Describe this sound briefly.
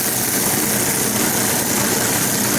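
3D-printed plastic 1:19 cycloidal reducer driven by a DC motor through a metal bellows coupling, running at high speed with a steady mechanical whir.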